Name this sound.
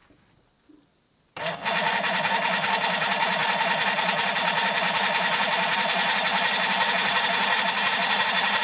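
outboard motor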